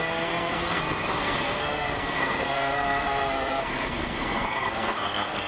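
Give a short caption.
125cc Rotax Mini Max two-stroke kart engine at racing speed, heard from on board: its pitch keeps climbing as the kart accelerates and falling as the throttle comes off for corners.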